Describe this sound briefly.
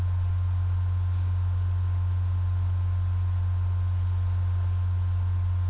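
Steady low electrical hum with faint, steady higher tones above it, unchanging throughout.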